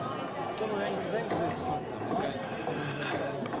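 Indistinct talking and chatter of several people, with a few short clicks; clear close-up speech begins right at the end.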